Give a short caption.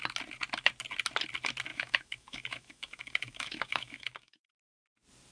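Mechanical keyboard with Outemu Silent Yellow Jade silent tactile switches, MT3-profile PBT keycaps, an FR4 plate and an aluminum case. First comes fast continuous typing.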